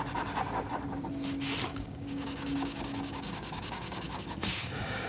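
Felt-tip marker rubbing on paper in quick back-and-forth strokes, colouring in a drawing. Faint.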